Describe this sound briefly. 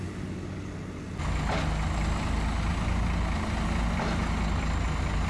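Heavy dump truck diesel engine running steadily, its pitch wavering while the raised bed tips and unloads dirt.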